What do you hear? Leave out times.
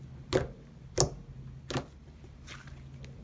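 Thick, sticky inflated clay slime being squished, folded and stretched by hand, giving scattered wet clicks and pops.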